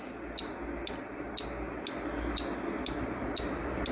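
Quiz countdown timer ticking, a sharp click about twice a second, over a faint steady background hum.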